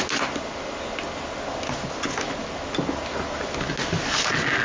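A few light clicks and taps of sheet-metal LCD panel parts being handled, with a short scraping rustle near the end.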